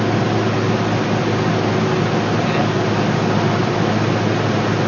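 Cessna 172's piston engine and propeller running steadily, heard inside the cabin as a constant drone with a hum of airflow.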